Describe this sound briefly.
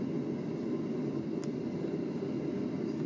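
Steady cabin noise of a Boeing 737-300 taxiing, its CFM56 turbofan engines running at idle, heard from inside the cabin by a window over the wing: an even low rumble with no change in level.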